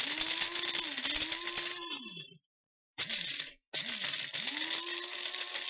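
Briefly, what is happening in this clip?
Small electric blade coffee grinder pulverizing dry pinto beans, run in pulses.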